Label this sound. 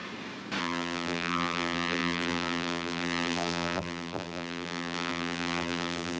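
room ambience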